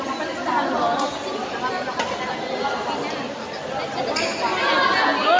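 Spectators chattering and calling out in a large echoing sports hall, with a few sharp ticks of rackets hitting a shuttlecock during a rally. One louder voice rises briefly about five and a half seconds in.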